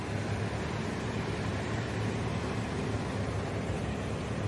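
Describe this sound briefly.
Tracked excavator's diesel engine and hydraulics running under load. Several loud metallic scrapes and clanks come as its grapple claw grips and lifts a steel utility service body off the truck chassis.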